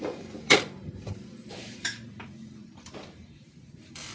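Metal knocks and scrapes from a Matrix cup sealer's sliding stainless cup tray being pulled out and handled, with one sharp clack under a second in and a few softer knocks after.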